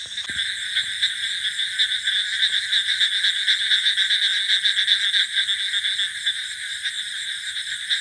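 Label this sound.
frogs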